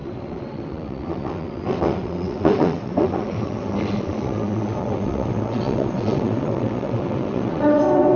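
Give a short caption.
Berlin U-Bahn F79 train accelerating, heard from inside the passenger car: the drive's whine climbs in pitch as speed builds.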